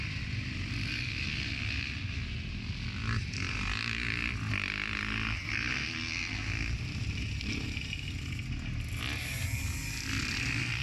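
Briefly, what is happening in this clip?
Several motocross dirt bike engines revving and running around a track.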